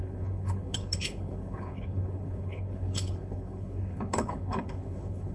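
A few light metallic clinks and taps over a steady low hum: a quick cluster about a second in, another near three seconds, and a pair around four and a half seconds.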